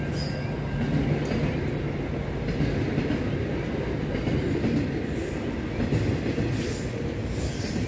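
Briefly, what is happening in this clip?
Freight train wagons rolling past close by: a steady rumble with the wheels clattering and short high squeals from the wheels.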